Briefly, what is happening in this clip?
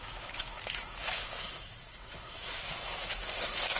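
Rustling and scattered clicks from handling inside a parked car's cabin.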